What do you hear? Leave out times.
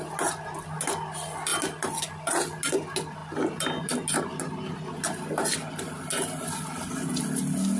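Slotted metal spatula scraping and clattering irregularly against a metal wok while canned sliced mushrooms are stirred in melted butter, over a steady high hiss of frying.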